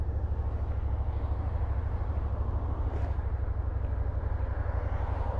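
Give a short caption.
Suzuki Gladius 650's V-twin engine running as the motorcycle rides off through traffic.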